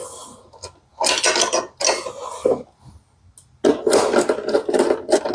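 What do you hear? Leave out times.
Hands fitting cable ring terminals onto a battery's M8 terminal bolt and tightening it with a screwdriver: scattered small clicks and scrapes.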